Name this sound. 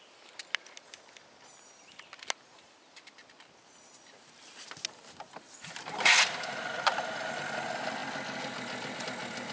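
outboard motor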